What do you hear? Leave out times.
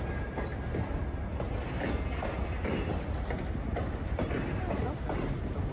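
Railcar wheels clacking and rattling over rail joints as a train rolls slowly, over a low rumble, with a few brief, faint wheel squeals.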